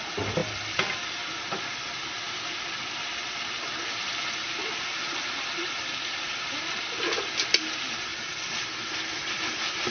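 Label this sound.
cooking pot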